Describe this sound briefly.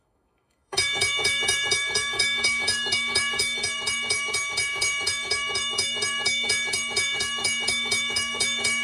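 WABCO model BA-10 mechanical railway crossing bell ringing.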